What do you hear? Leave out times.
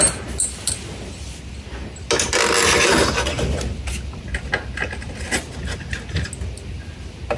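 Aluminium rear end cover of a small generator's alternator being handled and fitted over the stator: irregular metal clinks and knocks.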